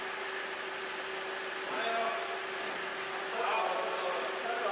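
Men's voices talking in short bursts, twice, over a steady low hum and room noise.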